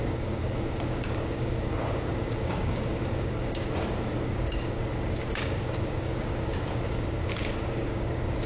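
Metal parts and tools being handled on a rigid box machine during a format changeover: scattered, irregularly spaced metallic clicks and clinks over a steady machinery hum.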